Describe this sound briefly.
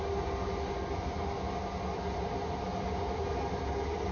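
Class 387 electric multiple unit running at speed, heard from inside the carriage: a steady running rumble with the traction motors whining in several steady tones.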